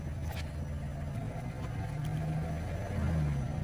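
Car engine running at low revs as the car creeps forward, its pitch rising briefly about three seconds in. A faint click comes about half a second in.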